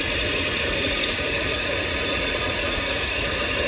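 Water running into a 2007 Western Pottery Aris toilet's tank through the fill valve as the tank refills: a steady hiss.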